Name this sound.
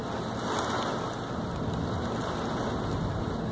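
rain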